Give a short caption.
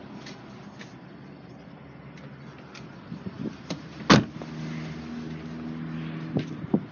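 Car door and trunk being handled.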